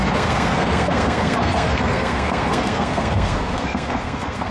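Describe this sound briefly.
Steady rain-like hiss with scattered light crackles, fading out.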